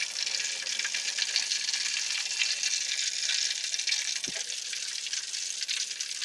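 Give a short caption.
Catfish and tempeh deep-frying in hot oil in a wok: a steady, dense crackling sizzle.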